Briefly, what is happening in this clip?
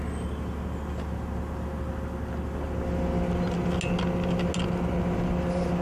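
Heavy crane machinery running steadily with a low engine hum.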